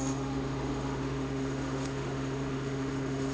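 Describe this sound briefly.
Aquarium running: a steady hum from the tank's pump equipment under a constant bubbling and trickling of water from the bubbler.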